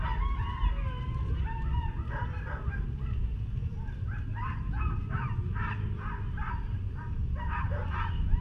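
A pack of harnessed sled dogs barking and yelping, eager to run before a race start: a dense chorus of high, rapid yips that thickens in the second half, over low background noise.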